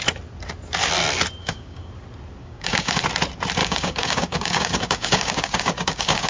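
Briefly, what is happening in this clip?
1925 Remington Model 2 portable typewriter being typed on.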